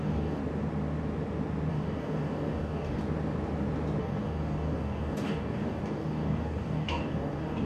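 An engine stand's rotating head turning with a bare engine block on it, giving three sharp metallic clinks, the loudest about six and a half seconds in, over a steady background hum.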